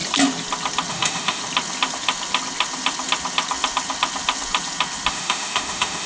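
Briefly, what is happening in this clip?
A relay or contactor clicks in.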